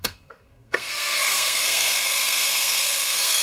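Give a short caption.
Sliding miter saw (Metabo) cutting aluminum C-channel.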